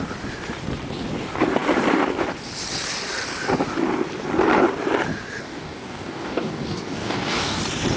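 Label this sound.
wind noise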